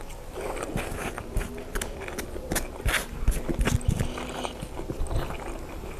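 A person chewing a mouthful of fried rice close to the microphone, with irregular soft wet clicks and smacks of the mouth.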